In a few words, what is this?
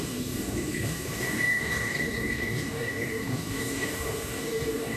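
train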